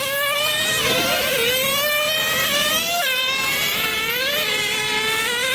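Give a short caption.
Several nitro-powered RC car engines running at a high-pitched buzz. Their pitch repeatedly rises and falls as the cars accelerate, slow for corners and pass one another.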